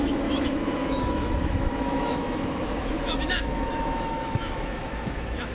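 Steady outdoor background rumble with faint distant voices and a few short high chirps.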